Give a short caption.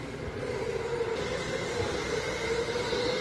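Steady machine hum of a large indoor kart-racing hall, with a droning tone that slowly rises and falls and a thin steady high tone above it.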